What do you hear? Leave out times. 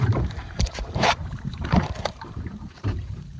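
Water lapping against a small boat's hull with wind on the microphone, broken by a few irregular knocks and thumps.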